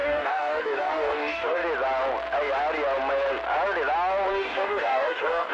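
A distant station's voice received over a CB radio, coming through the radio's speaker thin and band-limited, over a steady low hum. A faint steady whistle sits under the voice for about two seconds in the middle.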